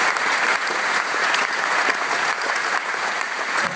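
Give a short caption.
Theatre audience and cast applauding: a dense clatter of many hands clapping that slowly fades.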